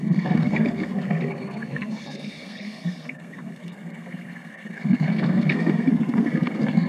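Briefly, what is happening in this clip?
Scuba diver breathing through a regulator underwater.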